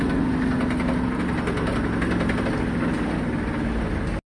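Tata truck's diesel engine running, heard from inside the cab: a steady low rumble with faint rattles. The sound drops out to silence for a moment near the end.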